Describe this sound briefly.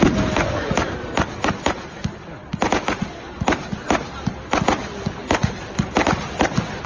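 Firework cake firing from the ground.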